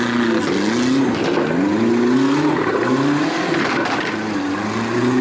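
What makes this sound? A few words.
buggy engine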